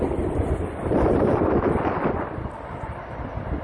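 Wind buffeting the microphone with a low rumble, with a stronger gust between about one and two seconds in.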